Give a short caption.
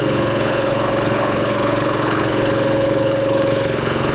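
Small gas engine of a hydraulic log splitter running steadily, its note shifting from time to time as the ram works through firewood. A few sharp knocks and cracks of wood stand out from the engine.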